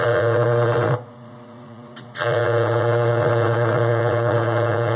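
Microwave-oven transformer powering a high-voltage arc, giving a loud, steady mains buzz. It cuts out about a second in and comes back on about a second later.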